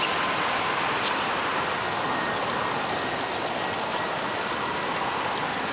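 Distant twin-engine jet airliner on final approach, heard far off as a steady rushing with a faint thin engine whine that comes in about two seconds in. A few faint bird chirps.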